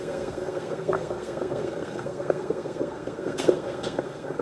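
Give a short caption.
Dish-soap foam in a stainless steel sink fizzing and crackling as its bubbles pop and the suds settle, with a few sharp clicks.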